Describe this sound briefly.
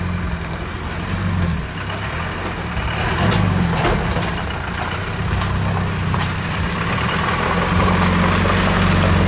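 Off-road 4x4 engines running at low revs as the vehicles crawl down a rocky track, with a few sharp knocks of tyres and underbody on stones.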